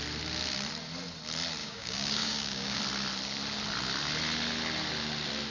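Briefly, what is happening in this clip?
Demolition derby compact cars' engines revving, their pitch rising and falling over and over as the drivers work the throttle.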